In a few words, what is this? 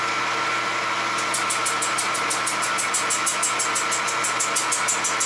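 wood lathe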